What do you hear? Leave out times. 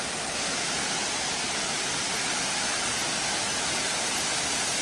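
Small stepped waterfall running: a steady rush of water cascading over rock.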